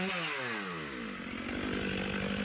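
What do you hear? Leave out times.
Stihl MS 500i two-stroke chainsaw revving and cutting into a thick box elder trunk. The engine pitch sags and recovers again and again as the chain bites into the wood.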